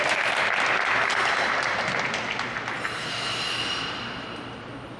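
Scattered applause from a small audience, dying away over the first two seconds or so and leaving a faint background.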